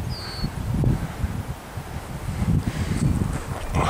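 Wind rumbling on the microphone, with a thump of handling noise at the start as a small unpowered glider is thrown side-arm, a light click about a second in, and one short high chirp about half a second in.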